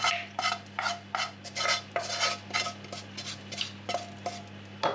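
Wooden spoon scraping fried sausage chunks out of a frying pan into a bowl: quick repeated scrapes, about three a second, over a steady low hum.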